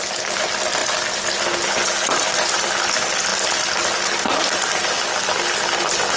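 Batter-coated chicken pieces deep-frying in oil over a medium flame, a steady bubbling sizzle. Two sharp clicks sound near the middle, about two seconds apart.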